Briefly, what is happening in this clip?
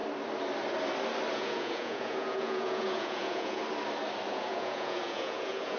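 NASCAR Cup Series stock cars' V8 engines running at full throttle as a string of cars passes one after another. Each car's engine note drops in pitch as it goes by, and the overlapping engine notes keep the noise continuous.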